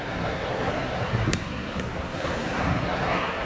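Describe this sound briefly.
A basketball bouncing on a hardwood gym floor, a handful of sharp, separate bounces, as a player dribbles at the free-throw line. Voices murmur in the hall underneath.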